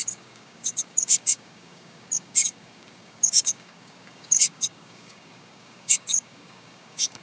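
Nestling birds inside a birdhouse peeping: thin, very high-pitched chirps in short clusters, coming irregularly about once a second.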